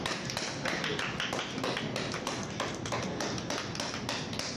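A small group of people clapping their hands, a quick, uneven patter of claps.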